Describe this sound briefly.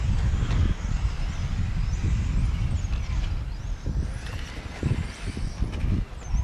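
Electric RC touring cars running laps, their motors giving faint whines that rise and fall with throttle, over a loud, uneven low rumble.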